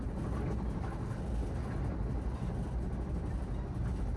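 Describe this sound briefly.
Caltrain passenger train running between stations, heard from on board: a steady, loud low rumble with a humming drone.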